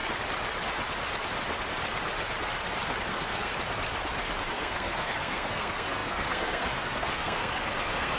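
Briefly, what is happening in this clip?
Continuous, even rushing noise like heavy rain or falling water, a steady white-noise style soothing sound for calming a colicky baby.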